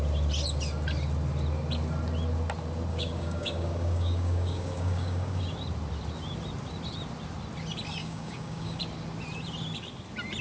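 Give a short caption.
Small chicks in a pen with helmeted guineafowl peeping.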